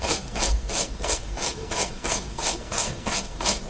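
Hard-bristled paintbrush sweeping back and forth through loose model-railway ballast grit on N gauge track, about five quick scratchy strokes a second, brushing the ballast off the sleepers and evening it out between the rails.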